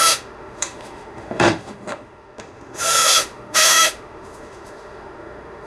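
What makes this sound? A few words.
aerosol spray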